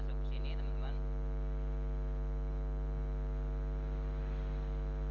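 Loud, steady electrical mains hum with a dense buzz of overtones.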